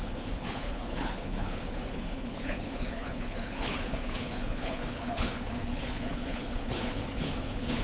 Diesel shunter passing by. Kazansky Railway Station. Moscow, 8 October 2021. Around 7.30 PM
Diesel shunter passing by. Kazansky Railway Station. Moscow, 8 October 2021
train, rail, trains, shunter, rail-road, railroad, binaural